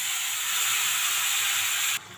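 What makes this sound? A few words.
frying food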